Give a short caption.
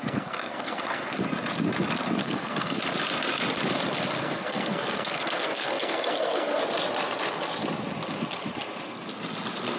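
G-scale battery-powered Salem model diesel locomotive running along garden railway track, pulling a kit-built LGB breakdown crane train, its small electric motor and gears running with wheels clicking over the rails.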